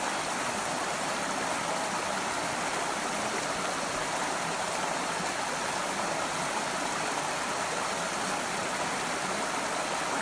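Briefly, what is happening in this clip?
A stream of water running steadily, one even rush with no breaks or changes.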